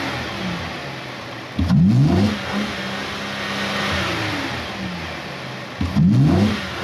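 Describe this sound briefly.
Opel Z32SE 3.2-litre 24-valve V6 petrol engine being revved.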